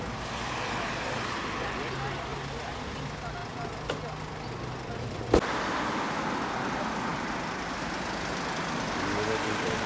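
Steady street traffic noise with a low engine hum in the first half, and a sharp click about halfway through.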